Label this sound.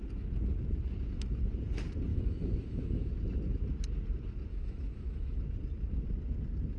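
rumble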